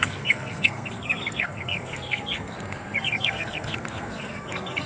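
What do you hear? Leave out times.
A flock of chickens calling as they feed, a dense run of quick, high, falling chirps.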